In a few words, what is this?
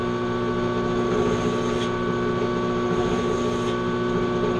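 electric motor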